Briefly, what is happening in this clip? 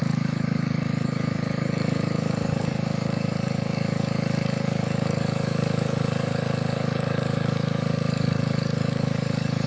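Small air-cooled engine of an old machine running steadily at idle after a cold start, its note even and unchanging.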